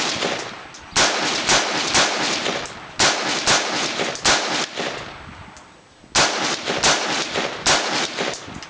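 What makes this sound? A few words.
rifle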